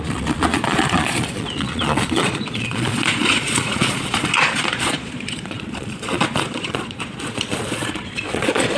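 Black plastic packaging crinkling and crackling as hands grip and pull at a wrapped parcel, in irregular crackles that are densest in the first half.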